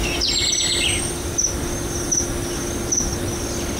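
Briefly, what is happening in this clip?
Outdoor soundscape of insects chirping in a steady, evenly spaced run.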